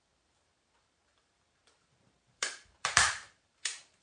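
Handheld stapler snapping shut on a flattened cardboard toilet-paper roll, stapling it closed: a quick run of four or five sharp clacks in the second half, after a near-silent start.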